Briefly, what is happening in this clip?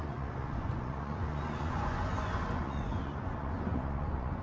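Steady low outdoor background rumble, with a few faint, light clicks of hands working electrical tape onto the van's front panel.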